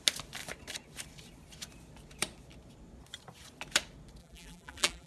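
Oracle cards being handled and laid down on a table: a scatter of sharp card snaps and slaps, the loudest about two and a half, four and five seconds in.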